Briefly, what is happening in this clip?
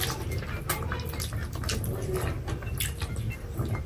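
Two people eating rice and pork curry with their hands: wet chewing and mouth clicks, heard as scattered sharp clicks over a steady low hum.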